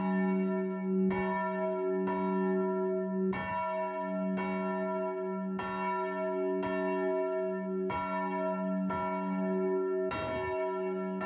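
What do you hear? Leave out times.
Large swinging church bell (the tower's great bell) ringing, heard close up in the belfry.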